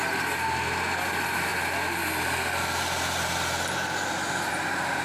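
Mahindra tractor's diesel engine running steadily, driving the hydraulics of a backhoe-loader attachment as the arm swings and lowers the bucket.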